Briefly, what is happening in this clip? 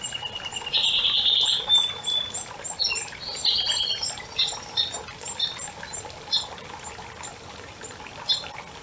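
Songbirds singing and calling over the steady rush of a creek. There are quick trills and runs of rapid high repeated notes, with the bird calls the loudest sounds.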